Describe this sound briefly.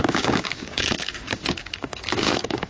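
Eyeshadow palettes being handled and shuffled in a packed drawer: crinkling and rustling of packaging with many quick, light clicks and taps.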